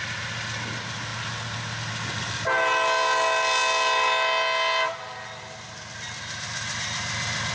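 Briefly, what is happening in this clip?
CSX diesel-electric freight locomotives running and working as they approach, the drone growing louder.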